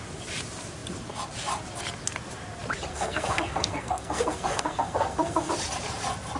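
Chickens clucking, a run of short calls that grows busier about halfway through.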